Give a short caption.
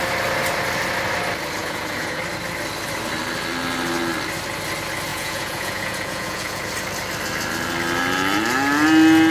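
Kubota M9000 diesel tractor engine running as it moves.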